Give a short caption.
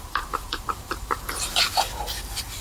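Old leaking water pump from a 1.5 dCi diesel being rocked and turned by hand: faint, quick clicks and knocks from its pulley and shaft, which have a lot of wobble.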